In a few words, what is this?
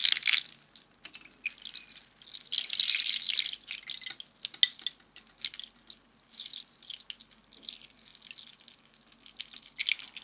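pouring liquid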